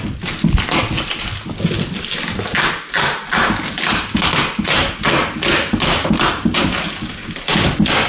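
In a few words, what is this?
tapping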